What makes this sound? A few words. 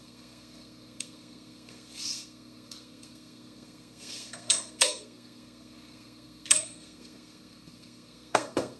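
metal tools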